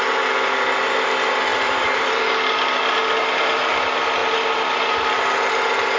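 Wells-Index vertical milling machine running with its 1-inch end mill spinning free, not yet cutting: a steady mechanical whir with several held tones.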